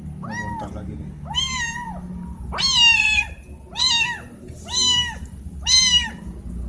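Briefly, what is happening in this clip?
Kitten meowing over and over.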